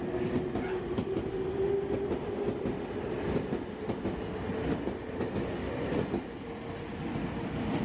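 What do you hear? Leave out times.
Nankai 2000-series electric train pulling out and accelerating: its inverter-driven traction motors whine, climbing in pitch in several steps, over the rumble of the cars and the clack of wheels over rail joints.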